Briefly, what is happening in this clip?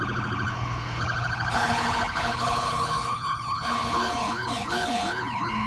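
Several fire truck sirens sounding at once as the trucks pass in procession. Slow rising-and-falling wails overlap fast repeated yelps.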